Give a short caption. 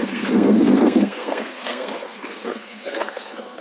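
Crickets and other insects chirring steadily in a high band at night.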